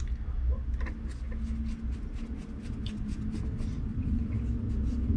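Small screwdriver driving the screws that hold a plate inside a metal spinning-reel body, with light scattered clicks and scratching as the tool and reel are handled.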